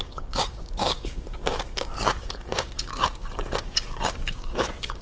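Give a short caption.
Close-miked eating sounds: crisp green vegetable stalks crunched and chewed with many quick sharp crunches, the bites and mouth sounds of a mukbang.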